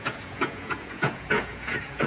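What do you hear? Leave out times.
Hand sanding the blistered, brittle paint on a steel car door panel to strip the bubbled layer.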